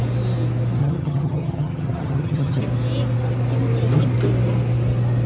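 Busy restaurant dining-room noise: a loud, steady low hum under a murmur of voices. A few light clinks of dishes or utensils come in the second half.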